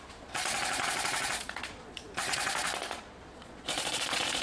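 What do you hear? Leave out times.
Airsoft rifles firing full-auto.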